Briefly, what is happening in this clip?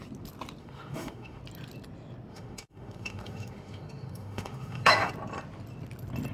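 Close-up eating sounds: cooked chicken torn from the bone by hand and teeth and chewed, with scattered small clicks and clinks.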